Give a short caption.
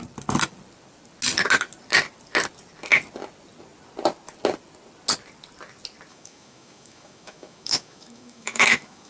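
Crunching and chewing of dry baked clay-pot pieces coated in white chalk paste, close to a clip-on microphone.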